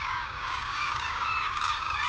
Sho, Izumi, Kagoshima Prefecture, Japan - Crane soundscape ...
Arasaki Crane Centre ... calls and flight calls from white naped cranes and hooded cranes ... Telinga ProDAT 5 to Sony Minidisk ... wheezing whistles from young birds ...